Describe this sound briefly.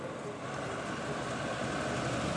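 Fendt tractor's diesel engine running steadily as it tows a grain trailer along the road, growing louder as it comes close and passes by.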